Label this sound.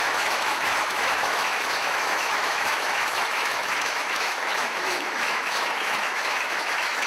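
applause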